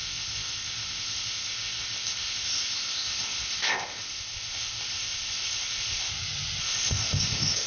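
Wind on the microphone: a steady low rumble with hiss. A single sharp swish about halfway through, and a few short taps and thuds near the end.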